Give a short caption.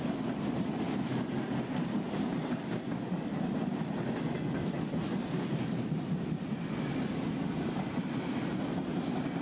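A long freight train of tank cars, covered hoppers and boxcars rolling past close by, a steady loud rumble of wheels on rails.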